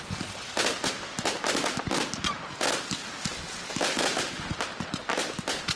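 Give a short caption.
Consumer firework cakes firing in rapid succession: a dense, unbroken string of shots and bursting bangs with crackle, many overlapping.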